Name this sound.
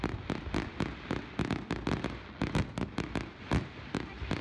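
fireworks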